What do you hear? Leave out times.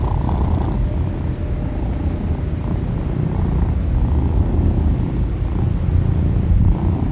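British Shorthair cat purring steadily and close up while its belly is rubbed.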